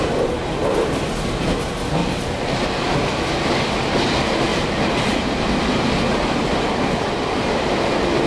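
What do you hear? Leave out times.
Running noise inside an old JNR-type electric local train moving at speed.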